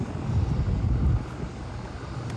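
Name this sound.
wind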